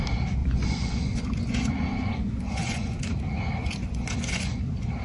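Fishing line being pulled off a baitcasting reel by hand in arm-length pulls, each pull a short swishing zip, several of them about a second apart.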